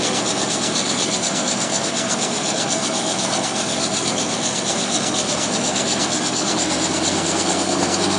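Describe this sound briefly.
Robinson R44 helicopter's piston engine and two-bladed rotor running on the pad.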